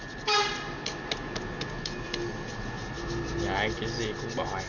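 A short vehicle horn toot about half a second in, then a run of small sharp ticks and taps as a tool is worked over a metal IC reballing stencil. A faint steady high-pitched whine runs underneath.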